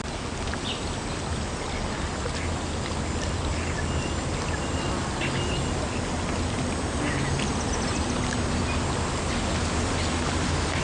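Steady outdoor ambience: an even, water-like hiss with a low hum underneath and a few faint clicks.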